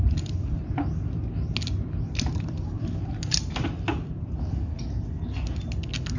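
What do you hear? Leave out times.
Small metallic clicks and ticks as bolts and a Shimano post-mount adapter are handled and fitted to a Zoom mechanical disc brake caliper by hand, over a steady low background hum.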